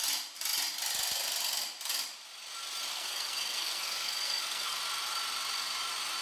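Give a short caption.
Makita electric demolition hammer on a wheeled tile-stripper cart, running and chipping Saltillo tile and mortar off the floor with a wide chisel blade.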